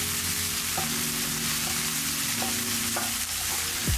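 Sliced onions sizzling in hot oil in a nonstick pan as a spatula stirs them, with a few light knocks of the spatula against the pan.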